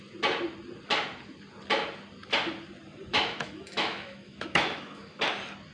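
A metal spatula scraping a wok in regular strokes, about three every two seconds, as fried rice is stir-fried. A steady low hum lies underneath.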